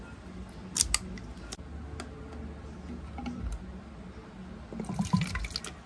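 Plastic bottle handling: sharp plastic clicks about a second in as a small bottle's cap is worked. Near the end, liquid is poured from a small container into a plastic bottle, with a short patter of trickling and splashing.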